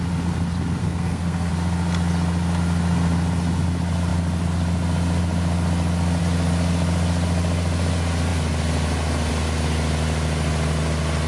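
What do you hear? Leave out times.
Diesel engine of a heavy road-building machine running steadily at an even, low speed.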